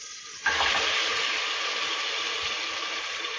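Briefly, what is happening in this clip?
Hot oil in an aluminium pressure cooker sizzling faintly.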